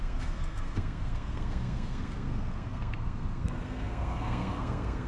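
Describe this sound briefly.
Low, steady rumble of car traffic and idling engines, with a few faint clicks and taps as burgers and their paper wrapping are handled on a wooden board.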